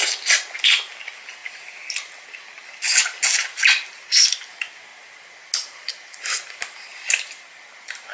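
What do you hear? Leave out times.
Close-up eating sounds of soy-sauce-marinated crab: sucking and chewing the meat out of the shell, in bunches of short wet smacks and clicks with quiet gaps between.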